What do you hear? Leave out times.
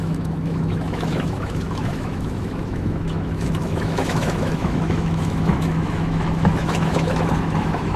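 Harbour tour boat's engine running with a steady low hum, under a wash of water and wind noise.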